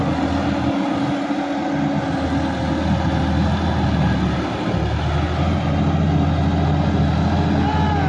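Sonalika DI-50 RX tractor's diesel engine running steadily under load as it pulls a tilling implement through flooded paddy mud, a constant low hum.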